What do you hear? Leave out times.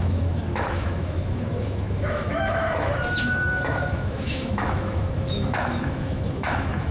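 Sparrows chirping in short, scattered chirps, with a rooster crowing and a steady high-pitched hiss underneath.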